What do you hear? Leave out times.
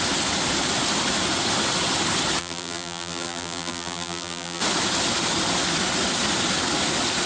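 Mountain stream rushing and splashing over granite boulders, a steady rush of water.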